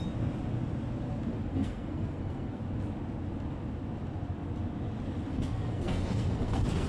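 Inside a Mercedes-Benz Sprinter 516 CDI diesel minibus on the move: a steady low rumble of engine and road noise, with a few knocks and rattles from the body.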